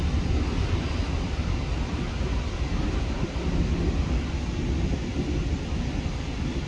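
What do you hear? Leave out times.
Airbus A330 jet airliner's twin turbofan engines at high thrust on the takeoff roll.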